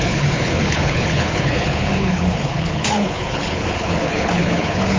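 Steady fan-like whooshing machine noise, with a few faint clicks.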